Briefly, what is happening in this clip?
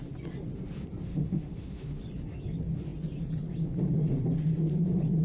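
Class 357 Electrostar electric multiple unit running, heard from inside the carriage: a steady low hum over rumble.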